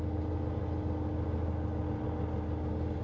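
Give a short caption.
A commercial fishing boat's engine running steadily: a constant low drone with an even hum held above it.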